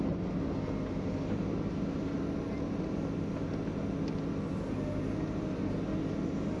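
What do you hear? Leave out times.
JCB backhoe loader's diesel engine running steadily under digging load as the backhoe scoops and lifts mud, heard from inside the cab.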